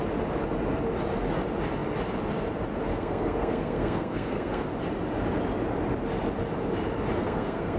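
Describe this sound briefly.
R160 subway train in an underground station: a loud, even rumble with a constant low hum and a faint high whine running over it.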